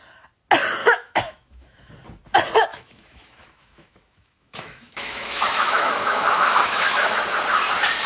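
Two short, loud cough-like sounds about two seconds apart. Then a high-velocity pet grooming dryer starts blowing and runs steadily from about four and a half seconds in, a loud rushing hiss with a thin high whine.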